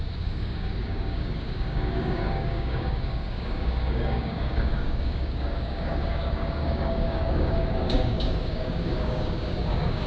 Kaohsiung International Airport, Taiwan - Outside the airport
Outside the airport, Standing beneath the Viaduct, Traffic Sound
Kaohsiung International Airport (KHH), 國內航站(往南搭車處)